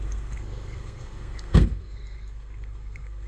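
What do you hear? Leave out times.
Cat crunching dry kibble from a bowl, small crisp crunches over a steady low rumble.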